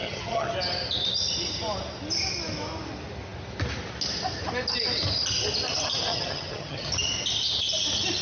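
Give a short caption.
A basketball bouncing on a hardwood gym floor during live play, with scattered thumps, under the voices of players and spectators in a large, echoing gym.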